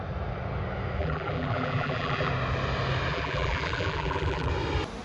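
A loud, steady engine drone with a low hum and slowly shifting higher tones. It cuts off abruptly about five seconds in.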